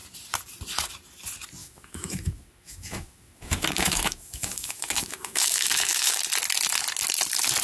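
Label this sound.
card pack wrapper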